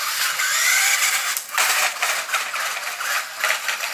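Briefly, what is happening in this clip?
Toy remote-control car's electric motor whining, its pitch rising and falling as it speeds up and slows, with clicking and scraping from the car on the pavement.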